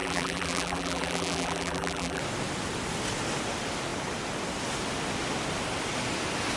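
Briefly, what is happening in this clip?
Ocean surf washing onto a sandy beach: a steady rush of waves with louder breakers now and then, over a low rumble of wind on the microphone.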